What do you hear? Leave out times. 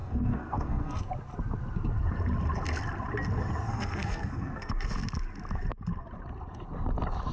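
Underwater noise of a scuba diver's breathing.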